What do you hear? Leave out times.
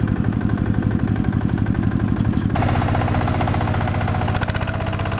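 Single-cylinder diesel engine of a two-wheel hand tractor running steadily under load as it drags its cage wheels and leveling board through a flooded rice paddy. The note shifts slightly in pitch now and then.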